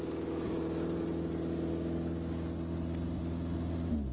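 Chevrolet car engine idling steadily just after a cold start at minus 16 °C. About four seconds in it is switched off, and its pitch drops as it winds down to a stop.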